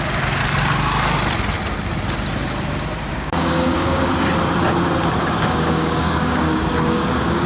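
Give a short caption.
Kobelco crawler excavator's diesel engine running steadily while it digs mud with its bucket, with a few sharp knocks.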